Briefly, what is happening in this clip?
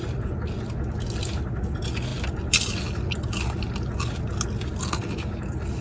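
Close-up chewing and crunching of a crispy fried spring roll (turon/lumpia wrapper), many short crackles one after another over a steady low rumble.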